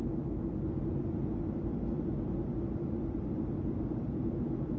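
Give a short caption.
Steady low cabin noise of a Boeing 737-800 in flight.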